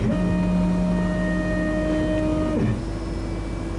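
Stepper motors of a NEJE 3 Pro laser engraver whining faintly as the gantry moves the laser head to frame the job. The whine holds one steady pitch for about two and a half seconds and stops, leaving a fainter steady hum.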